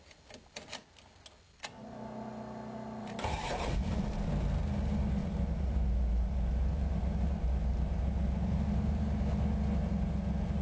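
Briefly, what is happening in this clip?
Dodge B300 van's custom-built 360 cubic-inch V8, fitted with headers, heard from inside the cab.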